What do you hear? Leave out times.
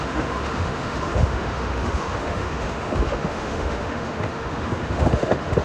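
Steady hiss of light rain falling.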